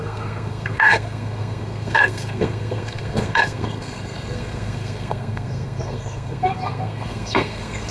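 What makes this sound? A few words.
clicks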